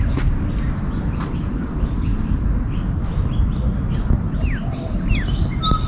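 Birds chirping: short high calls over and over, with a few falling whistles about four and a half seconds in, over a steady low outdoor rumble. A single sharp click sounds near the end.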